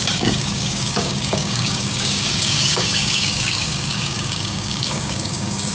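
Oil sizzling steadily in a frying pan as chicken pieces fry, with a few light clicks of a metal spoon against the pan in the first half.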